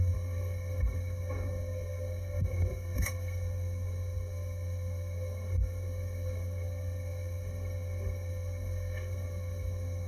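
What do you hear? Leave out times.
Steady low electrical hum from the recording setup.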